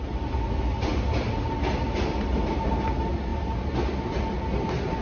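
Taiwan Railways electric train running at a station platform: a loud, steady low rumble with a thin steady whine on top, and sharp clacks in pairs of wheels passing over rail joints.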